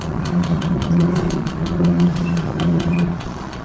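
Clockwork spring motor of an HMV Monarch horn gramophone being hand-wound at its side crank: a run of quick, irregular clicks over a low, steady whirr.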